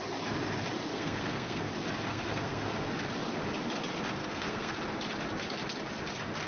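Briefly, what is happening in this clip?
Massey Ferguson 410 combine harvesting corn at close range: the engine and threshing machinery make a loud, steady mechanical noise.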